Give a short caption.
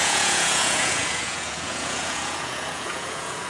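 Road traffic passing close by: vehicles, including a truck, go past in two swells of engine and tyre noise.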